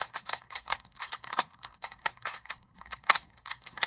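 Rubik's Clock puzzle worked by hand: rapid, irregular clicking as its dials are turned and its pins are pushed in and out.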